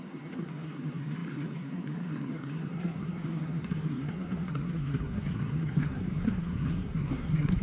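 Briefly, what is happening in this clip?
OO gauge model train, a Black 5 locomotive with a train of vans, running along the track.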